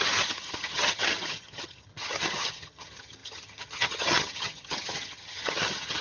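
Blue plastic wrap being pulled off a small box and crumpled by hand: irregular crinkling and crackling, with a brief pause about two seconds in.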